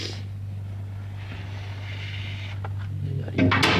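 Hot-air SMD rework station running: a steady low hum with a soft hiss of blown air in the middle, then a brief knock of handling noise near the end.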